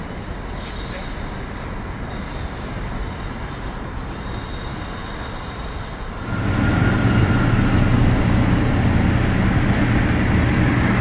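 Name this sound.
diesel train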